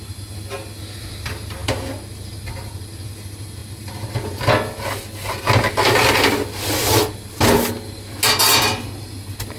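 A long thin wooden rolling pin and sheets of flatbread dough being handled: soft rubbing and scraping that grows louder about halfway through, with one sharp wooden knock about seven and a half seconds in.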